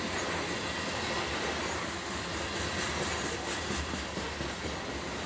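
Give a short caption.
Freight train of covered hopper cars rolling steadily past close by: a continuous rumble of steel wheels on rail, with clickety-clack as the wheels cross the rail joints.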